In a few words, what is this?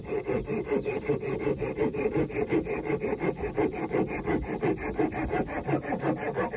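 wood rasping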